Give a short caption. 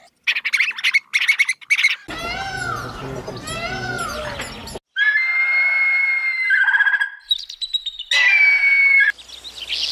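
A string of short animal sound clips, each cut off sharply: quick high chirps and squeaks, arching calls, whistled notes, rising calls and fast trills.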